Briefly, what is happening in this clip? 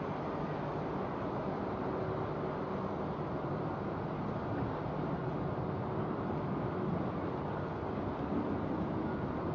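Irish Rail 22000 Class InterCity railcar, a diesel multiple unit, pulling away from the platform.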